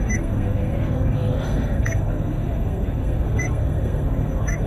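Android head unit's touchscreen giving short key beeps as its on-screen buttons are tapped, five in all, the last two in quick succession near the end. Underneath runs a steady low hum in the cab from the idling engine and air-conditioning fan.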